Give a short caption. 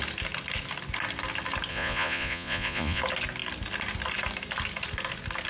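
Chicken pieces deep-frying in hot oil: a dense, steady crackling sizzle, with occasional sharp clicks as metal tongs lift the golden-brown pieces out of the pan.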